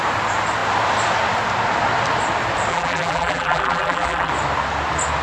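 Small birds giving short, high calls, about eight scattered through, over a steady rushing background noise.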